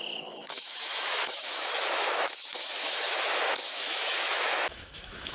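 Five rifle shots fired at hogs at night, sharp cracks coming irregularly over about three seconds (two in quick succession near the middle), over a loud rushing hiss that grows and then cuts off suddenly near the end.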